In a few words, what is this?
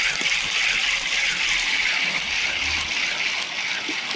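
fishing reel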